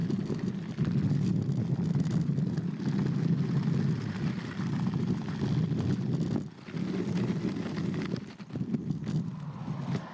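Inline skate wheels rolling fast downhill over coarse asphalt: a loud, steady rumble with scattered small clicks and rushing air. It dips briefly about six and a half seconds in and eases off near the end.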